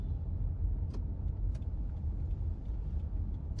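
Car cabin noise: a steady low rumble of the running car heard from inside, with a few faint sharp clicks.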